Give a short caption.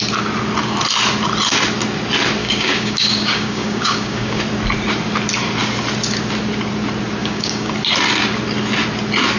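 Flaming Hot Cheetos being bitten and chewed close to the microphone.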